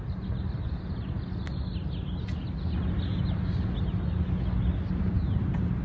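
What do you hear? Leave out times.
Open-air ambience.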